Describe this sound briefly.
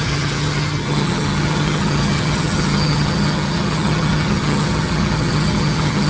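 Kohler gas engine of a Wood-Mizer LT15 portable band sawmill running steadily while the band blade saws through a pine log.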